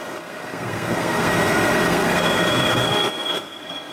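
Willemin-Macodel 408MT CNC mill-turn machine running a job inside its enclosure, cutting oil spraying over the tool and part: a steady rushing machine noise that swells about half a second in, with a high steady whine joining about halfway through, then falls away shortly before the end.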